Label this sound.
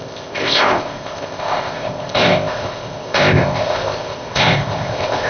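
baking tray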